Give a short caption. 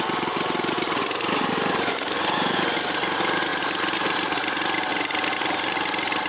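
A walk-behind garden cultivator (rotary tiller): a few clicks and knocks.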